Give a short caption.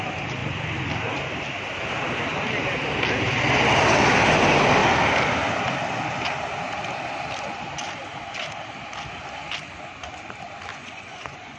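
Outdoor street ambience on a nearly empty city road: a steady noise haze with scattered clicks.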